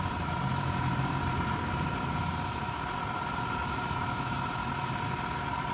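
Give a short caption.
Air compressor running steadily: a low rumble with a constant whine over it.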